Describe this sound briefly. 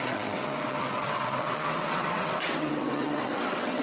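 Subaru SUV engine revving hard under load as the car reverses through deep snow, its tires churning the snow.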